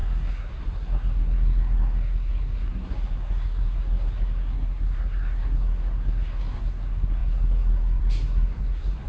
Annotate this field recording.
an gebüschen, nahe stadtgarten biergarten, hinter konzertsaal -, stereofeldaufnahmen im juni 08 - nachmittags, project: klang raum garten/ sound in public spaces - in & outdoor nearfield recordings